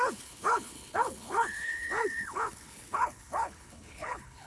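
A dog barking over and over, about two short barks a second, with one held high-pitched note running under the barks about two seconds in.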